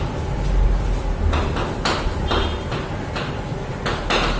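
Chalk writing on a chalkboard: a string of short scratching strokes and taps as letters are written, at irregular intervals, over a faint low hum.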